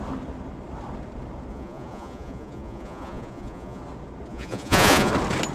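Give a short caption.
Steady road and engine noise heard from inside a moving car.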